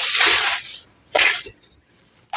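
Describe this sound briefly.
Black plastic bubble wrap rustling and crinkling in several bursts as it is pulled off a fishing rod in its cloth sleeve.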